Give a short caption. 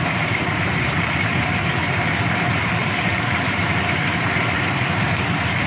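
Chicken simmering in sweet soy sauce in a wok over a gas burner: a steady hiss and low rumble, with a few light knocks of a wooden spatula stirring.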